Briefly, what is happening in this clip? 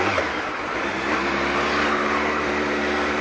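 Kawasaki ZX-12R's inline-four engine pulling through town traffic, heard from the rider's position with wind and road noise.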